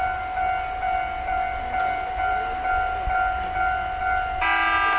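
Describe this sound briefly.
Level-crossing warning bell ringing in a steady repeating pattern.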